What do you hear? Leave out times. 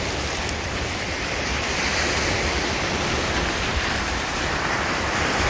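Choppy lake waves washing and breaking against a rocky shore, with wind buffeting the microphone as a low rumble.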